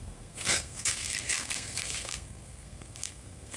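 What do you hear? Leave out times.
Small clear plastic zip-lock bags of round diamond-painting drills crinkling and rustling as they are handled, faint and in short bouts with pauses between.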